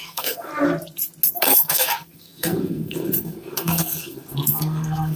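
Metal skimmer and wire-mesh strainer clinking and scraping against the wok as freshly fried aloo bhujia is lifted out of the hot oil, with several sharp clicks.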